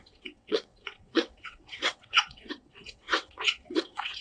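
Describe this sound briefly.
Crispy fried chicken bitten and chewed close to the microphone.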